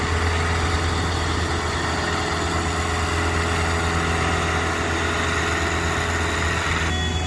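Engine of a CSX rail maintenance-of-way machine running as the machine rolls slowly along the track, a steady low drone under a broad rushing noise. About seven seconds in the rushing noise drops away, leaving the drone and a thin high steady tone.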